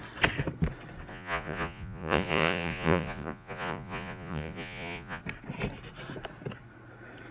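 Handling noise: rustling of plastic and paper with irregular light clicks and taps, busiest about two to three seconds in.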